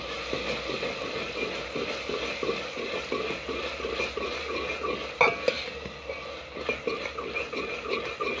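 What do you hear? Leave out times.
Onion and tomato frying in a metal pot, sizzling as a metal spoon stirs and scrapes through them.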